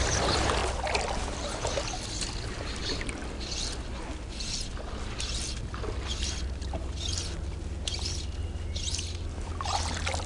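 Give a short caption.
Fly line being cast and stripped by hand, making scattered short swishes and rustles over a steady low rumble on a chest-mounted camera.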